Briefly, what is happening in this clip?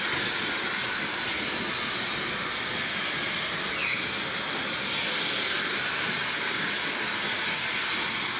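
Hair dryer blowing with a steady rushing hiss.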